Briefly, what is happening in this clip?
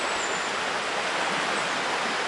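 Stream water rushing steadily.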